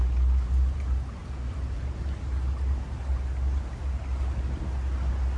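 Water running in a small stream, an even rushing hiss with a steady low rumble underneath.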